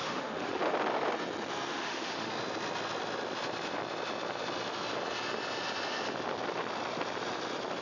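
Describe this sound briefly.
Motorcycle riding at road speed: the engine running under a steady rush of wind over the microphone.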